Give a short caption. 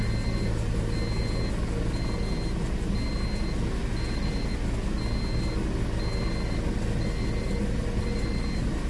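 Bell military helicopters running on the ground: a steady turbine and rotor drone.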